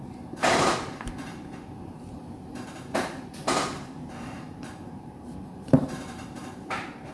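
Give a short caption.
Handling noise of the camera being gripped and moved: a few short scrapes and knocks.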